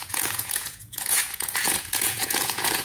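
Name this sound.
plastic bag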